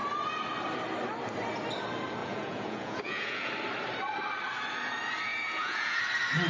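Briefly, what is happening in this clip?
Crowd chatter and shouts filling a gymnasium during a basketball game, with a basketball bouncing on the court.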